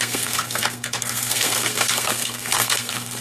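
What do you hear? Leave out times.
Yellow padded mailer envelope being pulled open and handled, its paper and padding crinkling and crackling in irregular rustles.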